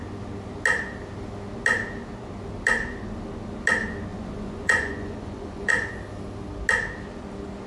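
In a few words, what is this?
metronome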